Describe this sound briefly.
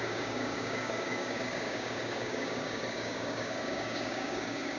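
ML 1150H back-knife wood-turning lathe running, a steady machine hum with several held whining tones.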